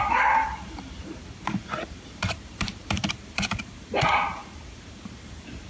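Laptop keyboard keys being pressed: about eight separate clicks, a word typed and sent. Two short, louder noises of unclear source, one right at the start and one about four seconds in, stand out above the clicks.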